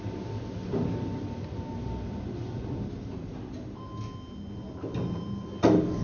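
Schindler 5400 machine-room-less traction elevator: steady car hum, a short tone about three and a half seconds in, then the car's sliding doors opening with a sudden loud start about five and a half seconds in.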